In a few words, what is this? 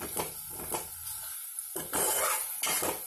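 spoon in pot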